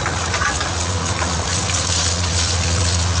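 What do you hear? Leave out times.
A vehicle engine idling with a steady low hum, while bison walk past close by, their hooves making scattered clicks and rustles on dry grass.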